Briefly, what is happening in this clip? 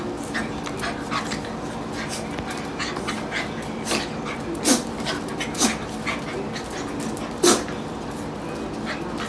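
Red miniature poodle puppies play-wrestling, with scuffling on the floor and small puppy whimpers and yips.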